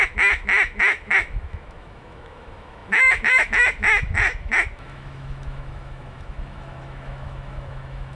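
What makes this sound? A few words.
duck call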